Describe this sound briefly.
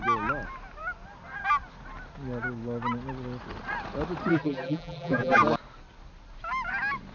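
A flock of geese calling.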